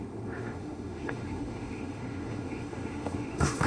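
Plastic 3D-printed armour pieces handled on a workbench: a faint click about a second in, then two loud knocks in quick succession near the end, over a low steady background hum.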